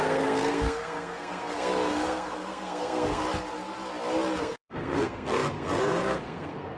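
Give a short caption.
Monster truck supercharged V8 engines revving hard, the pitch climbing and falling again and again.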